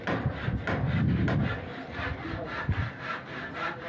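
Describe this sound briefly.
Metal roofing work on a frame of steel purlins.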